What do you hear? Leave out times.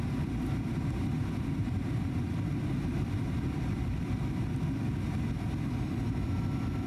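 Steady low rumble inside the cabin of a Boeing 737-800 with its CFM56-7B24 engines running, even and unchanging throughout.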